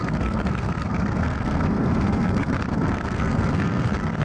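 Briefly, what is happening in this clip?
Steady rush of wind over an action camera's microphone with a mountain bike's tyres rumbling on a dirt road during a fast downhill run, and scattered knocks as the bike rattles over bumps.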